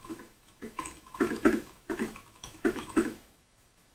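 Typing on a computer keyboard: quiet keystroke clicks in short, irregular bursts, stopping about half a second before the end.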